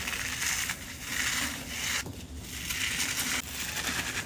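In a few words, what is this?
powder crushing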